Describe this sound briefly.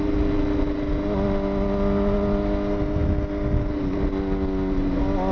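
Sportbike engine heard from the moving bike.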